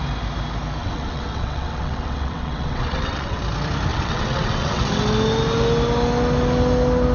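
Claas self-propelled forage harvester running as it works into standing silage corn: a steady engine rumble, with a whine that rises about two and a half seconds in and holds steady and louder from about four and a half seconds in as the machine takes in the crop.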